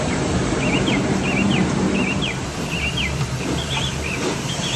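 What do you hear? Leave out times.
Steady rumble of a train running past.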